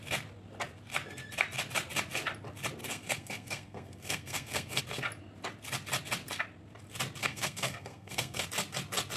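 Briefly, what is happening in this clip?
Kitchen knife chopping fresh dill leaves on a wooden cutting board.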